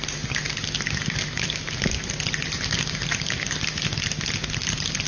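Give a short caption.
A choir imitating rain with their hands, many fingers snapping and hands clapping in a dense patter of small clicks. The patter starts faint and thickens and grows steadily louder, like a shower building into a downpour.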